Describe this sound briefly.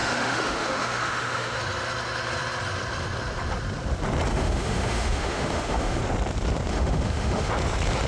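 Vitamix blender grinding oat groats into flour.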